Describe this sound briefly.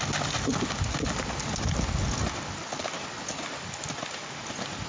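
A horse's hoofbeats on sand arena footing as it is ridden at a trot and lope.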